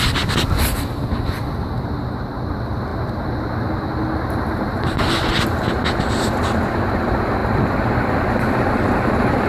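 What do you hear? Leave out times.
Crompton Greaves High Breeze ceiling fan starting up and running, a steady whooshing hum that grows slowly louder as it comes up to speed.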